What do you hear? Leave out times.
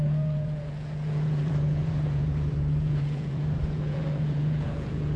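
A bangka pump boat's engine running steadily under way, a constant low tone, with water rushing past the hull and wind on the microphone.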